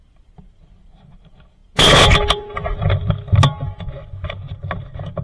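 A single very loud shotgun blast about one and a half seconds in, fired at a wild turkey, followed by a run of sharp knocks and rattles.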